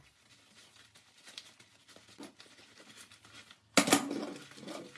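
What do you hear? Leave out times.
Kitchen sink cleaning: metal gas-hob burner grates knocking and clattering against a stainless steel sink as they are scrubbed in soapy water, with several sharp clatters.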